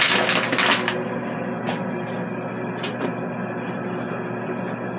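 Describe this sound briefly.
Cosori air fryer oven preheating with its fan on high, a steady hum.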